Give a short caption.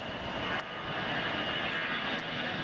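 Airliner engines running.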